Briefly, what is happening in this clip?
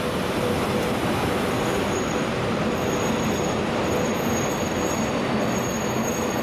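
ET22 electric locomotive hauling a long freight train of open wagons past at close range: a steady rumble of wheels on rail, with a faint humming tone.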